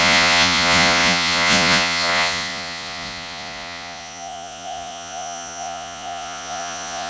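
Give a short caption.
Freight trains rushing through a railway level crossing.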